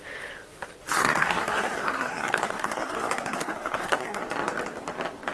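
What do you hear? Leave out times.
A cat clawing a corrugated cardboard scratch pad.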